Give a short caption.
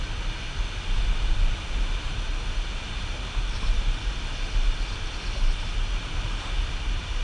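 Steady rushing of water at a lock and dam, with an uneven low rumble of wind on the microphone.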